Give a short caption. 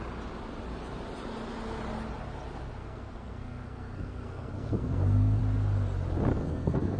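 City road traffic heard from a moving electric scooter: a steady rush of road and wind noise.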